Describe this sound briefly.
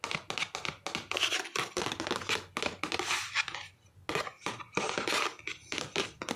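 Fingers flicking through the stiff paper cards standing in a cardboard card box.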